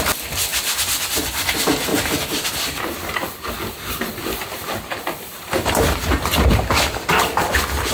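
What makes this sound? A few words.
rubbing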